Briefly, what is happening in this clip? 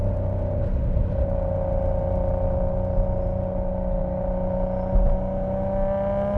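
Single-turbo Mk4 Toyota Supra's inline-six with a Blitz Nur Spec exhaust, heard from inside the car, pulling hard through the revs.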